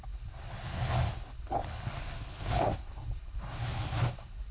Sound effects > Objects / House appliances
Brushing cat - MS RAW
Recorded 2025 05 14 for Dare 2025-08 on the theme of friction specifically on fabrics. When my room-mate cleaned the couch from all the cat hair, by using the cat brush, I figured it might be a first recording of such an event, so I remade it. The cat hearing it and wanting attention, mic already setup, I recorded brushing the cat too. Not quite fabric yet but I'm going to count the hairball in anyway. I clamped my zoom h2n on the brush pointing towards it. Set in MS raw mode. So left is mid, right is side. To be converted to regular stereo or mono.
MS-RAW, H2n, cat, RAW, cat-brush, fur, Dare2025-08, brushing, MS, brush, Dare2025-Friction